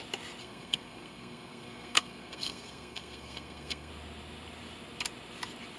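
Tarot cards being handled and flipped through one by one: a few faint, irregular clicks and taps, the sharpest a little over one and a half seconds in.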